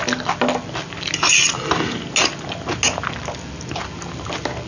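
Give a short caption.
Close-miked eating of instant noodles: a fork clinking and scraping on a plate.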